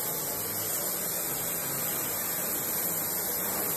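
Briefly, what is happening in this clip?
Oxy-fuel rosebud heating torch flame hissing steadily while it heats square tubing for bending.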